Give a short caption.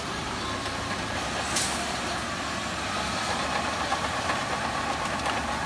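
Heavy diesel earthmoving machinery running steadily under load.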